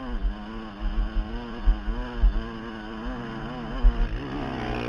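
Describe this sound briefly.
Dirt bike engine under way, its pitch rising and falling constantly with the throttle over rough ground.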